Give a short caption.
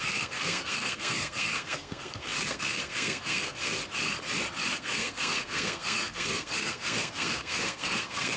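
Bow drill at work.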